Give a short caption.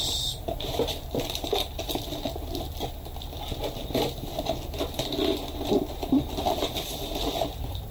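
Hands unpacking a cardboard subscription box on a desk: irregular taps, scrapes and crinkles of packaging and contents.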